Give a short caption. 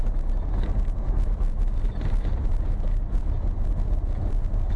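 A vehicle driving, heard from inside the cab: a steady low engine and road drone with constant crackle and rattle as the tyres run over a gravel road.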